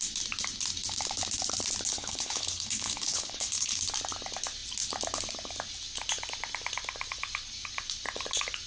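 Makeup brushes worked close to the microphone: a quiet, continuous run of rapid scratchy bristle strokes with light ticks.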